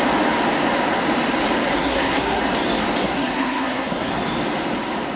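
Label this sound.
vehicle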